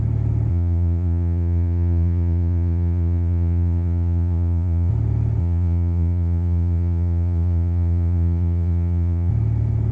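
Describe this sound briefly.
Piston engine and propeller of a high-wing light aircraft running steadily in level flight, heard from inside the cabin as an even, unchanging drone.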